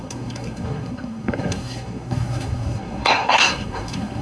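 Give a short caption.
Kitchen handling sounds during cooking: repeated clinks and knocks of a pan, dishes and utensils.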